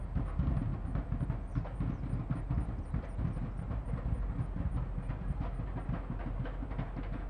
Washington Park, South Doctor Martin Luther King Junior Drive, Chicago, IL, USA - park sounds by pond with drums
Recorded after the Bud Biliken Day Parade, an African American festival in Chicago celebrating the start of the new school year.
August 2013